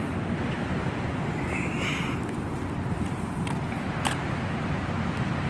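Steady low rumble of outdoor city background noise, with a faint click about four seconds in.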